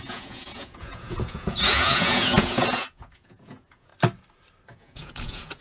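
Cordless drill boring through a wooden cabinet wall, running hard for about a second in the middle with a high whine. About a second after it stops there is a single sharp knock.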